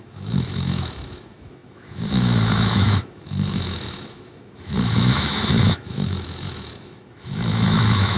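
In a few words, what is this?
dog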